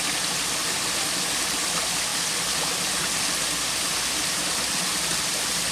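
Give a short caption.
Small waterfall and cascade splashing over rocks into a stream: a steady, even rush of running water.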